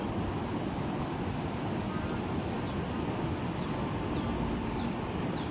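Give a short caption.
Steady rushing of a flowing river close to the microphone.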